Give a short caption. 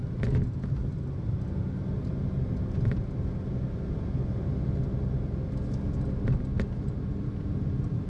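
A car driving, heard from inside the cabin: a steady low rumble of engine and tyres on the road.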